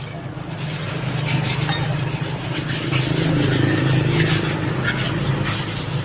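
Hands scraping and rubbing over cement flower pots as they are cleaned, a continuous scratchy rasp. A motorbike engine swells and fades behind it, loudest around the middle.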